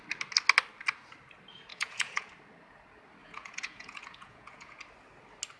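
Keys of a backlit mechanical keyboard being pressed: a quick run of sharp clicks in the first second, a few more about two seconds in, softer clicks around four seconds, and one or two near the end.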